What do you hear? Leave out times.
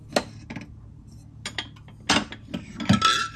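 Ceramic plates clinking and knocking against each other as they are tipped in a wooden-pegged dish stand inside a kitchen drawer: several separate knocks, one with a short ringing clink.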